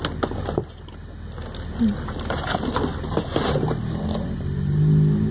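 A small cardboard perfume box being handled and set down: a few light taps and knocks. A low, steady hum starts about four seconds in.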